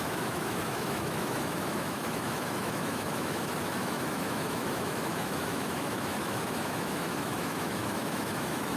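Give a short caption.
Water pouring over a dam spillway into a fast river current: a steady rush of water noise.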